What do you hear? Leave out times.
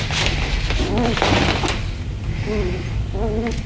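Two chihuahua puppies play-fighting: scuffling and blanket rustling.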